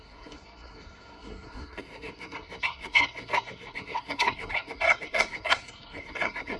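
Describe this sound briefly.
A hand tool striking wooden logs.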